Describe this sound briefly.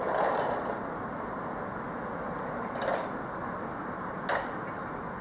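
Loading noise from home delivery vans in a supermarket goods yard: scattered knocks and bangs over a steady background hum.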